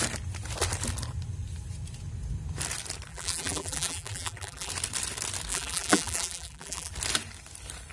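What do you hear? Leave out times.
Thin LD-PE plastic bag crinkling and rustling in irregular bursts as a mini tripod wrapped in it is pulled out of its cardboard box and unwrapped.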